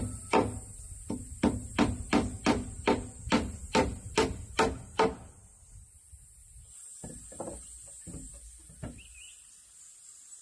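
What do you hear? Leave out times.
A hammer nailing wooden planks.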